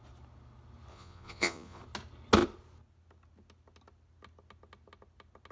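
Kitchen items being handled: three sharp knocks, the third and loudest about two seconds in, then a quick run of light clicks, about six a second for some two seconds, over a low steady hum.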